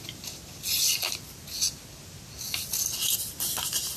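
Scissors cutting a small piece of white paper: several faint, short snips.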